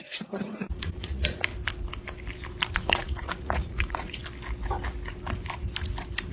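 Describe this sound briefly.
A cat crunching dry kibble from a bowl, many quick crunches over a steady low rumble.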